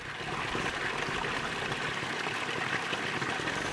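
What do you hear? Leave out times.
Small waterfall spilling over rocks into a pool.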